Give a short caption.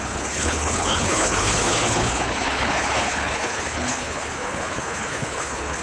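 A road vehicle driving past close by.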